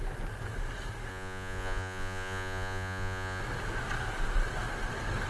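Steady rush of river water around an inflatable raft being paddled forward, with a low rumble underneath.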